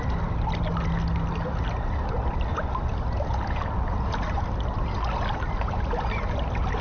Fisksätra Holme - Sur le bord de l'ïle
Sur le bord de l'île, on entend toujours en fond les voitures. Parfois aussi des bateaux et régulièrement le train.